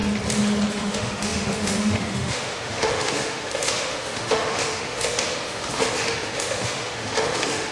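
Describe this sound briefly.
Wooden kinetic-sculpture mechanisms clattering with dense, irregular clicks, taps and knocks of wooden parts and strings.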